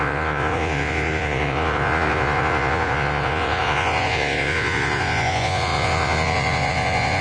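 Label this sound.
power tiller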